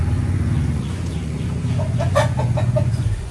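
A fighting cock clucking, a quick run of short clucks about one and a half seconds in, over a steady low engine hum.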